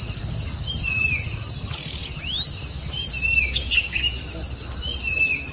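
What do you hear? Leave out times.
Steady high-pitched insect chorus of crickets.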